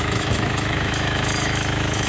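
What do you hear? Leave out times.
A 10 HP walk-behind power weeder's engine running steadily under load while its centre rotary tines till the soil, a continuous rapid chugging.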